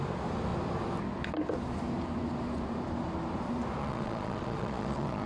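A single sharp snip of scissors closing on a long-bean stem, a short click with a brief ring, about a second in, over a steady low background hum.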